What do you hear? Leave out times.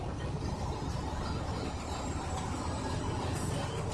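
Cab noise inside a heavy truck at highway speed: a steady deep rumble of engine and road, with a few short rattles and clicks.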